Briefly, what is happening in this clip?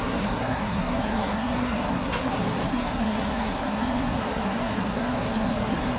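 Moored ship's machinery running: a steady low hum and drone with no change in pitch, as the ship is readied to leave port.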